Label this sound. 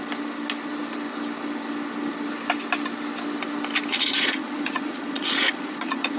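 trowel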